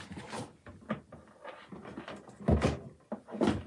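Handling noises of someone moving about near the table: scattered clicks and rustles, with two louder thumps about two and a half and three and a half seconds in.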